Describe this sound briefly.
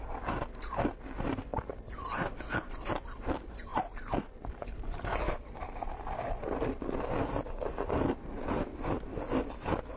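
Close-miked biting and chewing of compacted shaved ice dipped in passion fruit juice: a dense, unbroken run of crisp crunches.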